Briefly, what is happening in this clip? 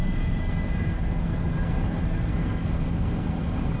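Helicopter in flight heard from inside the cabin: steady, loud engine and rotor noise, a deep rumble with a few steady high whining tones over it.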